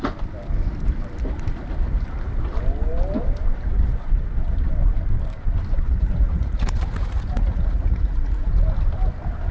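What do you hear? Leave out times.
Wind buffeting the microphone: a loud, uneven low rumble that rises and falls throughout, with faint voices in the background.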